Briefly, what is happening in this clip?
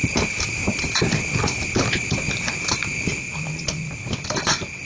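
A metal spoon clicking, tapping and scraping against a stainless steel bowl as it stirs thick, sticky sago starch gel.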